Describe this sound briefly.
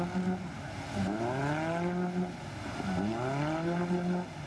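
Suzuki Samurai engine revving hard in repeated surges as the 4x4 churns through deep mud.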